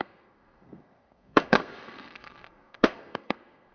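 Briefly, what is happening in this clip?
Aerial fireworks going off.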